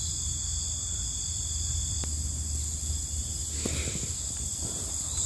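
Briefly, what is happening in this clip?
Steady, faint chorus of crickets trilling high and unbroken, over a low hum.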